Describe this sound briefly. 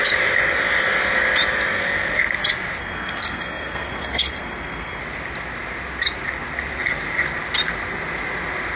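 Small cage birds giving short, high chirps, a dozen or so at irregular intervals, over a steady faint hiss.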